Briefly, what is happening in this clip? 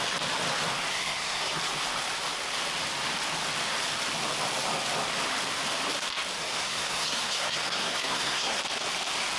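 Garden hose spray nozzle spraying water onto heaps of harvested lettuce and the wet concrete floor, a steady rushing spatter as the soil is rinsed off.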